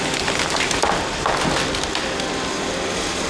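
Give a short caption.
Heavy tracked excavator, a Cat 330 built on a feller buncher undercarriage, running steadily with a constant engine hum. Over it come clanking and the cracking and splintering of wood as it works through slash and stumps.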